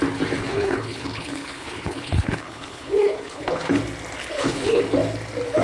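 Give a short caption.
Metal slotted spoon stirring thick beef masala in a kadai, scraping against the pan in irregular strokes.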